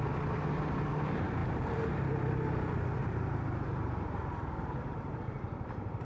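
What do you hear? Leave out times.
Honda RS150R's single-cylinder four-stroke engine running while riding.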